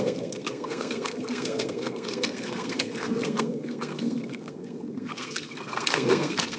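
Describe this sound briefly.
Old English Bulldogge pawing and splashing water in a shallow plastic kiddie pool: continuous, irregular splashing and sloshing.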